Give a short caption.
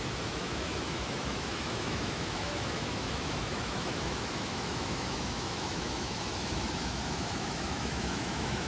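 Waterfall pouring into its plunge pool.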